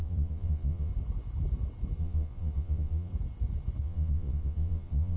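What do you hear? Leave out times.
Low, irregular rumbling noise on a phone's microphone.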